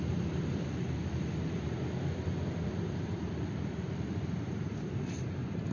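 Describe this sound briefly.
Steady low rumbling noise with a few faint clicks.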